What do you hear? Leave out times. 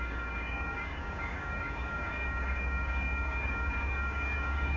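Freight train of lumber flatcars and tank cars rolling past at close range.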